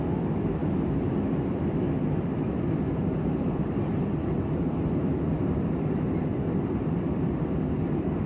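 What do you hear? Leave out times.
Steady cabin noise of an airliner in flight: an even, low rushing sound of engines and airflow heard from inside the cabin.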